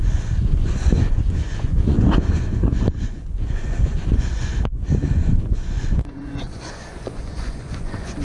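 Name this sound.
wind noise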